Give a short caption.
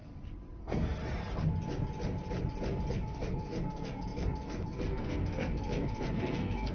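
Radial component insertion machine running.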